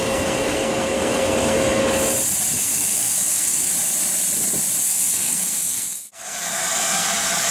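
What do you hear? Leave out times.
Steam escaping with a steady hiss from GWR 4-6-0 steam locomotives standing in steam.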